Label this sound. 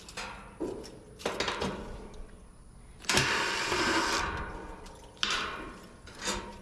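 impact driver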